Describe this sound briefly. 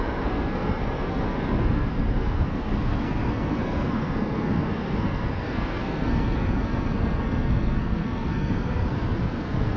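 Wind rumbling on an exposed microphone, a steady low noise with the hum of slow-moving traffic under it.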